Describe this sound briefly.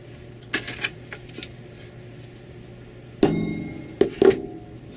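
Center punch marking hole centres on an aluminium heatsink: scattered sharp metallic clicks and taps as the punch is set on the metal.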